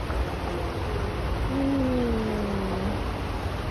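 Shallow stream flowing over rocks, a steady rush of water. About one and a half seconds in, a single low hooting note slides down in pitch for over a second.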